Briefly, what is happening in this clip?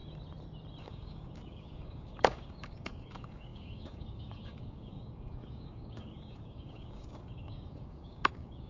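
Axe splitting firewood on a chopping block: six sharp chopping cracks spread apart.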